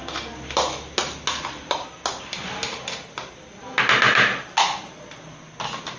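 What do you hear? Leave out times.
Yogurt being scooped and tapped out of a plastic tub into a plastic mixing bowl: a string of light taps and scrapes.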